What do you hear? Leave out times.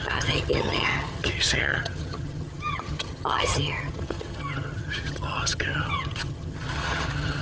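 Hushed whispering in short exchanges, carrying on through the whole stretch over a steady low hum.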